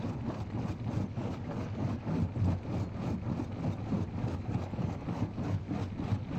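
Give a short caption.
Stone jaw crusher running and crushing rock: a loud, steady mechanical din with a fast, regular pulse from the swing jaw's strokes against the stone.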